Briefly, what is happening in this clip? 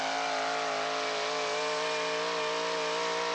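Modified four-wheel-drive pull truck's engine under full throttle as it pulls the sled.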